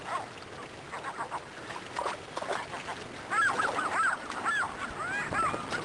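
Gulls calling again and again, short cries that rise and fall in pitch. The calls are few at first and become many and overlapping from about halfway in.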